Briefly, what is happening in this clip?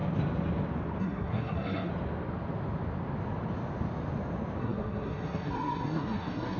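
KLW NZE15B genset diesel locomotive pulling freight cars slowly through a rail yard: a steady engine and rolling rumble, with scattered clicks and knocks from the wheels over rail joints and switches.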